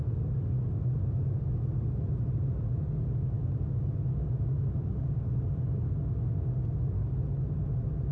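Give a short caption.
Embraer 175's twin GE CF34 turbofan engines running at taxi power, heard from the cabin over the wing as a steady hum.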